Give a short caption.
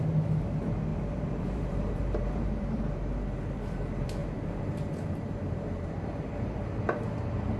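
Knife cutting raw chicken wings on a wooden cutting board, with a few sharp knocks of the blade striking the board.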